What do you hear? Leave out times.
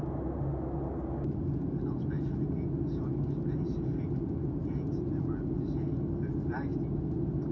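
Steady cabin noise of a Boeing 737-900 in flight: the low hum and rush of its CFM56-7B jet engines and the airflow past the fuselage.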